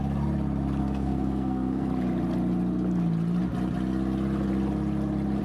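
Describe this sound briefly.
Off-road vehicle engine running steadily while driving through a shallow river, its pitch dipping and shifting now and then.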